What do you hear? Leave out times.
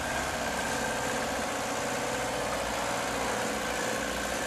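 Mercedes Unimog U421's 2.4-litre four-cylinder diesel engine running at low revs while the truck crawls off-road, its pitch rising and falling a little with the load.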